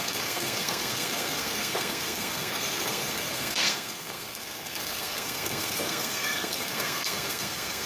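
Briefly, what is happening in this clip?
Rain falling steadily, a continuous hiss with a patter of small drops.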